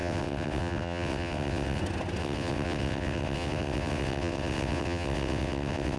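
Class 37 diesel locomotive D6737's English Electric V12 engine running steadily as the locomotive draws slowly past with its train of coaches.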